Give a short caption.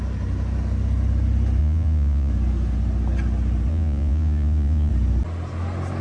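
Ferrari 488 Pista's twin-turbo V8 running at low revs as the car rolls slowly away, a steady low drone.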